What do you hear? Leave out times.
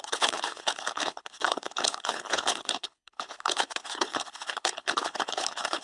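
Thin plastic bag crinkling and crackling continuously as it is squeezed and shaken to tip brown sugar into a bowl, with a few brief pauses.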